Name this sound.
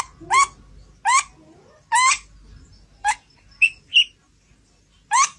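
weasel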